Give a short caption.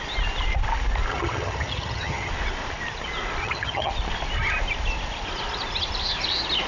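Spinning reel being wound and rod handling, with splashing as a small fish is drawn in through lily pads and grabbed by hand, birds chirping in the background.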